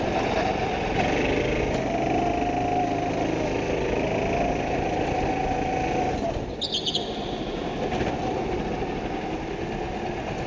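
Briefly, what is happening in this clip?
Go-kart engine running hard, heard from on the kart.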